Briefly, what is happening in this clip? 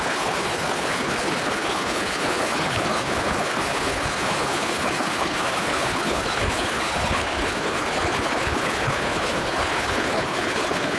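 Steady rushing noise of river water flowing through the gorge below.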